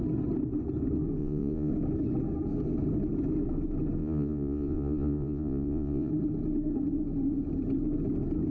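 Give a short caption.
Ultra4 off-road race car's engine running steadily under load, loud and close, heard from a camera mounted on the car as it drives.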